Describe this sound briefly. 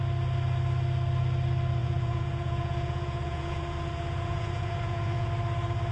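Montana Rail Link diesel-electric helper locomotives passing close while pushing a loaded coal train up the grade: a heavy, pulsing engine rumble under load with a steady high whine over it.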